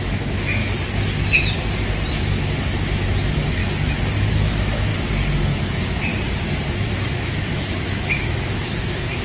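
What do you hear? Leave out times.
Birds calling at dusk.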